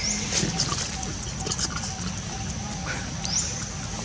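Long-tailed macaques giving short squeaks and grunts, with two brief squeaks rising in pitch about a third of a second in and near the end, over a steady high-pitched insect drone.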